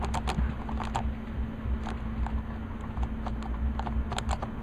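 Sticky black electrical tape being pulled off the fingers and balled up: scattered light crackles and clicks, bunched in the first second and again near the end. A faint steady low hum runs underneath.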